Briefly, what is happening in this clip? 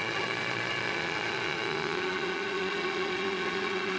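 Speedboat engine running steadily under way.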